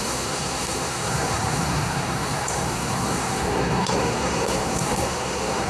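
Hot oil sizzling faintly in a frying pan, a sharp click partway through, then a louder sizzle near the end as butter melts into the hot fat.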